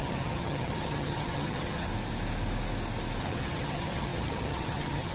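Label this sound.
fire engine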